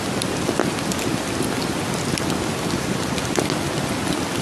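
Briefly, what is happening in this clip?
Wood campfire burning: a soft steady hiss with irregular sharp crackles and pops.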